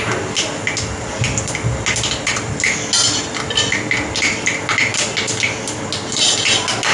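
Whole spices crackling in hot oil in an aluminium kadhai, with a spoon clinking against a bowl as more spices are tipped in. It is a run of many small, irregular clicks and ticks.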